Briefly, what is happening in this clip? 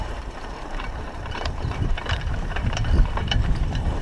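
Raleigh Ascent mountain bike rattling over a rough dirt track: irregular sharp clicks and clatter from the chain and frame over a steady low rumble of tyres and wind.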